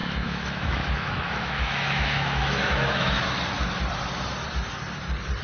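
A steady engine hum from passing traffic, strongest about one and a half to two and a half seconds in, over wind rumbling on the phone's microphone.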